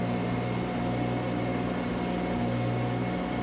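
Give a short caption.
Compact farm loader's engine running steadily at working revs, with a steady whine from the drive over it; the revs dip briefly a few times as the machine slows and picks up again.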